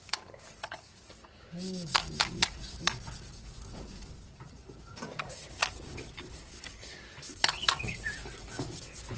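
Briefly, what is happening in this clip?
Hand polishing the chrome steering-wheel hub and spokes: steady rubbing and scrubbing against the metal, with scattered sharp clicks as the hand and fingers knock against the chrome.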